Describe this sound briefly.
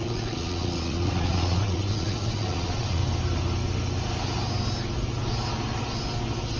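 A small motor running with a steady hum.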